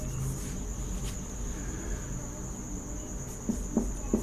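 Marker writing on a whiteboard: faint strokes and a few soft taps, clustered about a second before the end. Under it runs a steady high-pitched whine, like a trilling cricket, over a low hum.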